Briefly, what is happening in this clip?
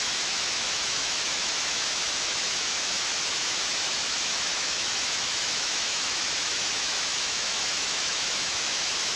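Loud, steady static hiss from the webcam recording, unchanging throughout, with no singing or speech heard through it.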